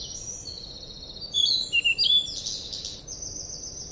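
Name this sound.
bird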